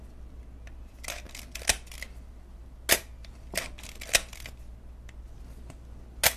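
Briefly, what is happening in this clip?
Leica M2 rangefinder's cloth focal-plane shutter fired over and over.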